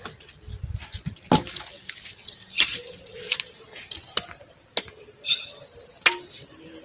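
Scattered sharp clicks and knocks, roughly one every second, the loudest about a second in, with a few faint high chirps between them.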